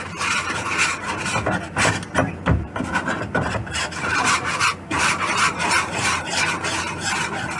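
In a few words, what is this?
whisk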